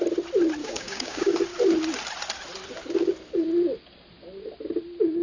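Pigeons cooing: a run of about ten low, repeated coos, each dipping in pitch.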